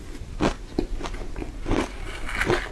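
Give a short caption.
Close-miked crunching and chewing of shaved ice coated in matcha and milk powder: a dense, irregular run of crisp crunches as mouthfuls of ice are bitten and chewed.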